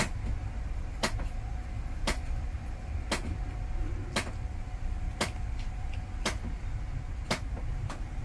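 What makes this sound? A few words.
clock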